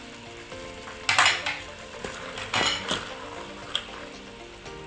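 A wooden spoon stirring soaked beans and maize into a tomato sauce in an electric pressure cooker's inner pot: wet scraping, rattling strokes, loudest about one and a half seconds in and again near three seconds, over a faint sizzle.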